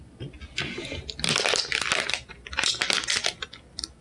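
Thin plastic snack wrapper crinkling as it is picked up and handled, in two spells of crackling: about one and a half seconds in, and again around three seconds.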